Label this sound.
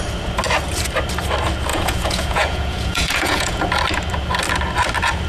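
metal tools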